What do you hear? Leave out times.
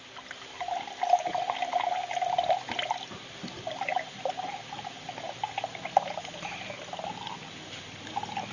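Canned pineapple juice poured from the can's mouth into a glass mug.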